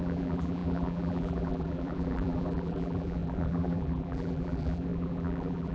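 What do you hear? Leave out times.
Steady outdoor rumble of road traffic, with a faint engine hum running through it.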